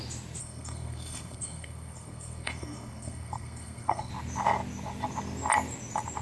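A small metal amulet medal being handled and turned over on a wooden tabletop: scattered light clicks, with one sharp click about five and a half seconds in as it is flipped. A steady low hum runs underneath.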